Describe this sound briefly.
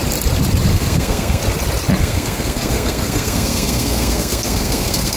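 Steady, even rushing noise with a low rumble underneath.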